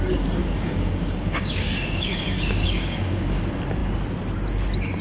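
Birds calling: a few chirps falling in pitch about two seconds in, then a quick run of short, sharp chirps near the end, over a steady low background noise.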